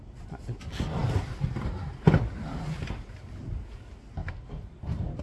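Rustling and scattered knocks, with one sharp knock about two seconds in.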